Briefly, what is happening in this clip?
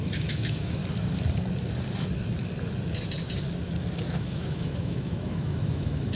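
Insects chirping in short, rapid pulsed trills, repeating again and again over a steady low background, with a few faint clicks.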